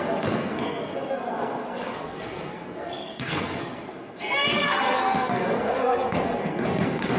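Basketball dribbling and bouncing on a hardwood court in a large gym, with players' voices calling out, louder from about halfway through.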